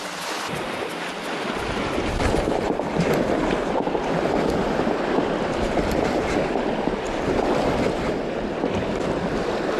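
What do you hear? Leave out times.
Sea surf washing against a rocky shoreline, with wind buffeting the microphone.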